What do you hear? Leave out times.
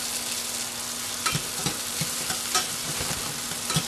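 Sliced onions sizzling steadily as they fry in hot ghee in a stainless steel saucepan.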